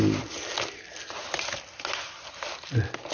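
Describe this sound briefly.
Paper mailer envelope crinkling and tearing as it is worked open, in scattered rustles and sharp crackles.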